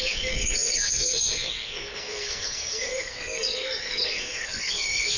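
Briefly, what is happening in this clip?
Spring chorus of several songbirds singing over one another in rapid chirps and trills, with a steady low background rumble underneath.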